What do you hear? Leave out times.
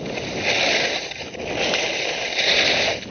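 Skis scraping and hissing across groomed snow during a run.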